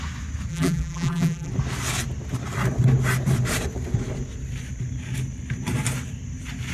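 Irregular rubbing and scraping as dirt is cleaned off around the fuel pump assembly and the tank opening, so it won't fall into the fuel.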